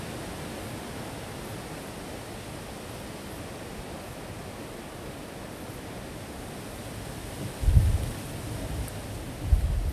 Soundscapes > Nature
2025 09 11 00h00 Foret dominale de Detain-Gergueil - Omni mode h2n Q4
Subject : Ambience recording of the Foret dominale de Detain-Gergueil using a zoom H2n in 4channel surround mode. Here combing the sounds into 2 channels in post. Date YMD : 2025 September 11 at 00:00 Location : Gergueil 21410 Bourgogne-Franche-Comte Côte-d'Or France Hardware : Zoom H2n. With a freezer bag to protect it against rain and a sock over it for a wind-cover. Mounted up a tree on a Small rig magic arm. Weather : Processing : Trimmed and normalised in Audacity, mixed the front L/R and back L/R into this "surround" recording. Notes : Tips : Multiple other recordings throughout the night.